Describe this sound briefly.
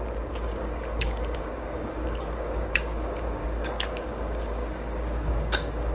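Close-up eating sounds of someone gnawing and sucking the meat off a braised pork hock bone (paksiw na pata): soft chewing with a few scattered wet smacks and mouth clicks, over a steady background hum.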